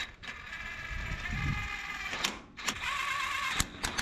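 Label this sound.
cordless ratchet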